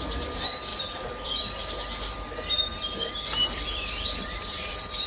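European goldfinch singing: a quick, varied run of high twittering and chirping notes.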